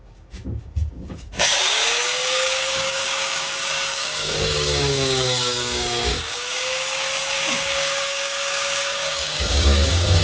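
Angle grinder switched on about one and a half seconds in, its whine rising to full speed, then cutting into a brass pressure relief valve held in a vise. The motor's pitch sinks as the disc bites into the brass, recovers briefly around six seconds in, and sinks again near the end.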